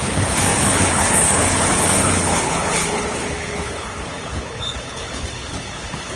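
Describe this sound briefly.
A freight train of open box wagons passing at a steady speed: a continuous rumble with wheels clicking over the rail joints in regular groups.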